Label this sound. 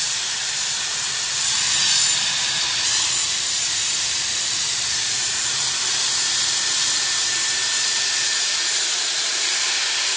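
hair styler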